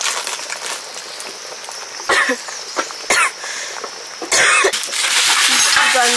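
A person coughing a few times, short sharp coughs about a second apart, then talking.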